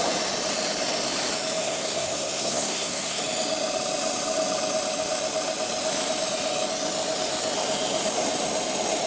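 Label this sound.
CNC mill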